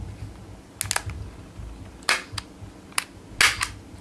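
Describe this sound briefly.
Cybergun/VFC FNX-45 Tactical gas blowback airsoft pistol being worked by hand.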